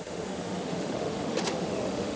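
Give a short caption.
Small rocky stream cascading over boulders: a steady rush of running water, with a few faint clicks.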